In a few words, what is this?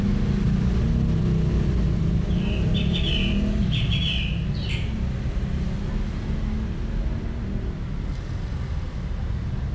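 rumble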